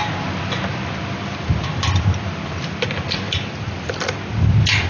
Toulouse, Croix-Daurade district
Walking around with my recorder
24 October 2010, ~17:00